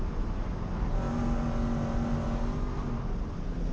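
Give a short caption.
Supercharged Subaru BRZ's flat-four engine driven hard on a race track, heard from inside the cabin.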